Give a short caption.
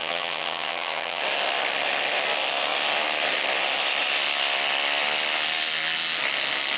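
Engines of several 150 cc kayak-class racing karts running hard together, their overlapping notes rising and falling as the karts accelerate and lift through the corners.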